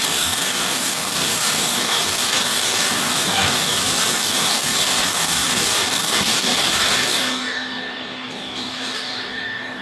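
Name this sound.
MIG welder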